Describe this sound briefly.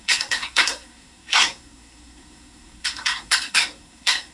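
Keys of a Drean Commodore 64C keyboard being typed, about nine separate clacks in two short runs.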